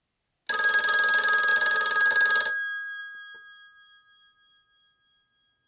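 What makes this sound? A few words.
telephone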